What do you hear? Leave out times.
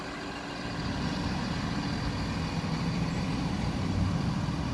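Large motorhomes driving slowly past.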